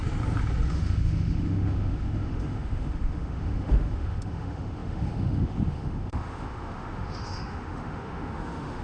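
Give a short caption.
Outdoor ambience with a steady low vehicle rumble and a few sharp clicks.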